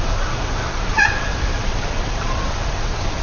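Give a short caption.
Wild turkey calling.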